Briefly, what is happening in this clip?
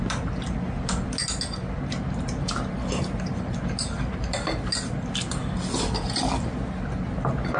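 Metal spoon and chopsticks clicking and clinking against ceramic bowls during a meal: many small, irregular clinks.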